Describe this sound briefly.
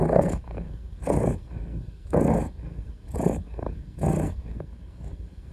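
A British Shorthair cat purring close up.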